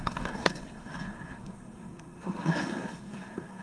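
Movement noise at close range: a quick cluster of sharp clicks and knocks in the first second, then soft rustling and crunching as the player shifts against a wall in snow.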